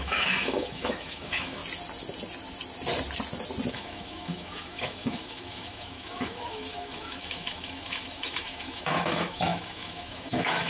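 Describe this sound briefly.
A spoon clinking and scraping against an aluminium pressure cooker as toor dal and brinjal pieces fry in oil, with a faint sizzle.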